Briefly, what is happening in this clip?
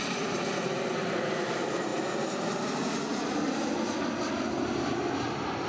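Embraer E-190 jet airliner passing low overhead on final approach: its engine noise swells to a loud steady rush with tones that sweep down and back up as it passes.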